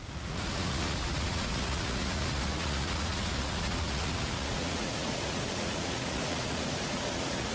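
Steady rushing water that fades in at the start and runs on evenly without a break.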